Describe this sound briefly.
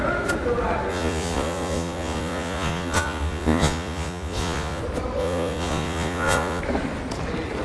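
Soccer balls being kicked and bouncing on a hardwood gymnasium floor: scattered sharp thumps.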